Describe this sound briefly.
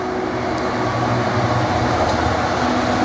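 Class 66 diesel-electric locomotive, with its two-stroke V12 diesel engine running, hauling a container freight train, growing steadily louder as it approaches. The rumble of wheels on rail builds behind the engine.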